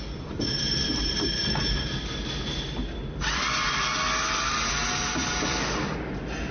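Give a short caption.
Cordless drill-driver running in two spells.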